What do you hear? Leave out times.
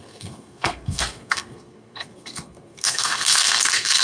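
A few light clicks as foil card packs are handled.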